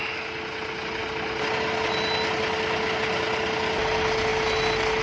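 Ashok Leyland 3718 cargo truck's diesel engine idling: a steady, even hum with one constant mid-pitched tone through it.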